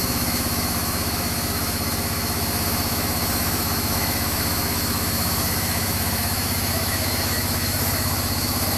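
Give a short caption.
A vertical band sawmill running steadily, its blade sawing lengthwise through a long, crooked mahogany log.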